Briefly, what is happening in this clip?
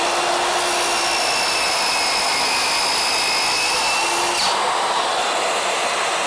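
A dust extractor runs with a steady loud hiss throughout.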